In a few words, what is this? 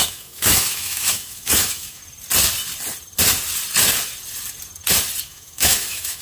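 scraping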